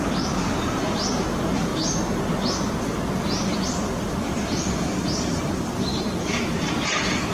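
A small bird calling over and over: short, high notes about two a second. Two louder, sharp clicks come near the end.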